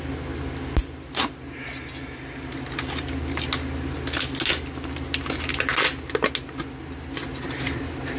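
Packaging being torn open and crinkled, a pilot bread cracker's wrapper opened by hand: a sharp click about a second in, then irregular bursts of tearing and crackling, densest midway, over a steady low hum.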